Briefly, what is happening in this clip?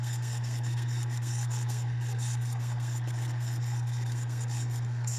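Metal lathe switched on and running with a steady low hum, spinning a step-roll wheel while an abrasive is held against it to polish its edges, adding a scratchy hiss over the hum.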